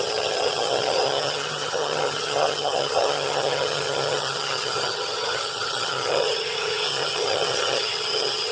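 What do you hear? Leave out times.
Angle grinder fitted with a wire cup brush running steadily against the rusty metal base of a drill press stand, scouring off rust. Its motor whine wavers slightly in pitch as the brush is pressed on.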